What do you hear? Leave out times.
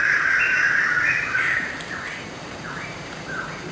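Wild birds chirping and calling in tropical forest.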